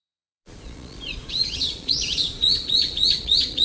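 Songbirds chirping, faint, after a brief silence at the start. The short high chirps grow louder and settle into a quick even series of about three a second.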